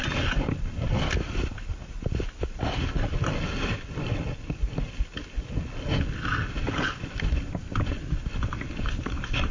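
Rumbling wind buffeting and clothing rubbing on a body-worn camera as the wearer moves and crouches, with scattered knocks and clicks.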